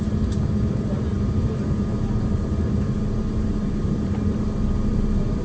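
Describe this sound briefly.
Cabin noise inside a Boeing 787-9 on the ground: a steady low rumble from the engines at idle and the air system, with a steady hum running under it.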